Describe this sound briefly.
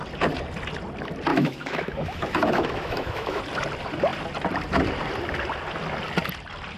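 One-person outrigger canoe being paddled with a single-bladed paddle.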